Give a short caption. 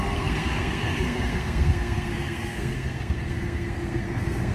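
Sydney Trains H-set (OSCAR) double-deck electric train running past close by: a continuous rumble of wheels on rail with a motor whine that slowly drops in pitch.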